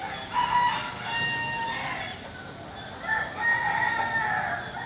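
A rooster crowing twice. Each crow is a long drawn-out call; the second begins about three seconds in.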